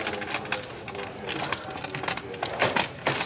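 Handling noise from the camera being held and fumbled with: a rapid, irregular string of small clicks and knocks.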